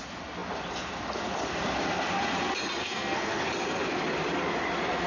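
Norfolk Southern GE ES44DC diesel locomotive leading a double-stack container train slowly past, its engine and steel wheels on the rails getting louder over the first couple of seconds as it draws level, then holding steady. A few sharp clicks from the wheels on the rail come in the first two seconds.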